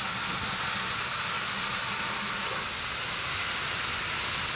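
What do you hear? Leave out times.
Steam locomotive L150, a GWR pannier tank, letting off a loud, steady hiss of steam.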